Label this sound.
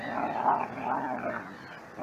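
dog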